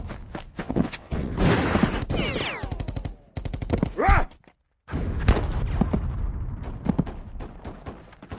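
Battle gunfire: rapid rifle and machine-gun shots in dense volleys, broken by a brief silence about four and a half seconds in.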